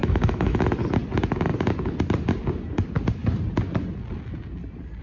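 Aerial firework shells bursting overhead in a rapid barrage: a dense run of sharp cracks over low booming, thinning out after about four seconds.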